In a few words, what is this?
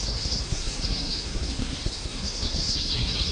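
bird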